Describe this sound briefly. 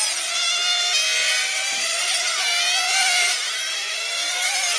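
Several 1/10 scale nitro RC cars' small two-stroke glow engines screaming at high revs, their overlapping whines rising and falling as the cars brake and accelerate through the corners.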